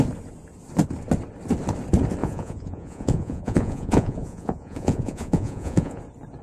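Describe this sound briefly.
Hands and forearms striking a homemade Wing Chun dummy wrapped in duct tape: irregular clusters of knocks and thuds with short pauses between them.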